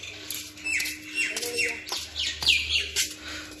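Birds chirping: short, falling chirps in quick runs, about a second in and again near three seconds.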